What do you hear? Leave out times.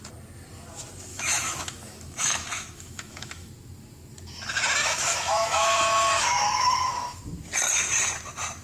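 Plastic LEGO Duplo toy train being handled and pushed along: sharp plastic clicks and knocks.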